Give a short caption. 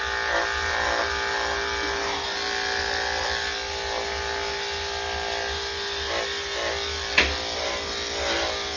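Corded electric dog clippers running steadily as they shave a Yorkshire terrier's coat, a constant motor hum. A few short clicks break in.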